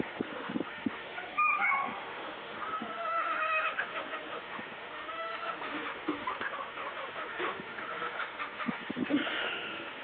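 Gamefowl roosters calling and clucking at intervals, several birds at different pitches, the loudest call about one and a half seconds in. Short low thumps come near the start and again near the end.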